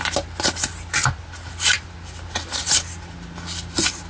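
Pokémon trading cards being slid and flicked one at a time through a hand-held stack: an irregular string of faint, sharp card snaps and slides.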